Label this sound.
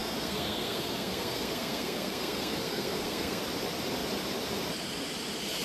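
river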